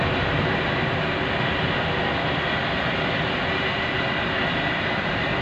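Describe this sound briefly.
Steady road and tyre noise of a car cruising at freeway speed, heard from inside the cabin.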